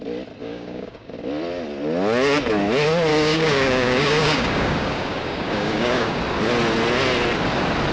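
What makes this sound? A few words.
motorcycle engine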